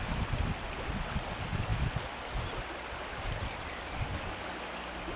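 A shallow river running steadily, with wind buffeting the microphone in gusts, strongest around the start.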